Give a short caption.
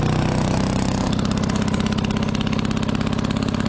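Willys 32-volt light plant's two-stroke engine being started: it fires in several short bursts of rapid strokes that die out.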